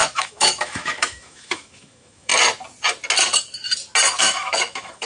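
Thin steel reinforcing bars clinking and scraping against each other as they are handled, in irregular sharp clanks with a short pause about one and a half seconds in.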